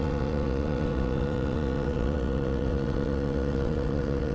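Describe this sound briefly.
Motorcycle engine running at a steady pitch while cruising at speed.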